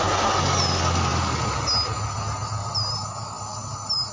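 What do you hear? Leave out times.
Steady high insect trilling.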